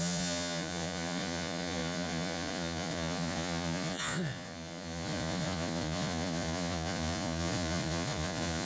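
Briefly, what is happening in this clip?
Class 150 diesel multiple unit pulling away: its underfloor diesel engines run at a steady working note with wheel and rail noise.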